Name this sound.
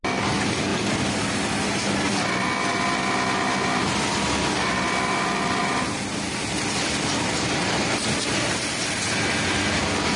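sewing machine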